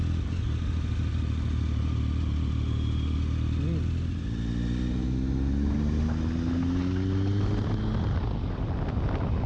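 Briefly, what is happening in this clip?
Triumph Speed Triple 1050's three-cylinder engine running on the move, heard from the rider's seat over wind noise.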